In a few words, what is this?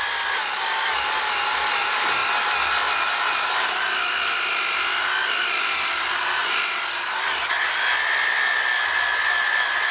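power drill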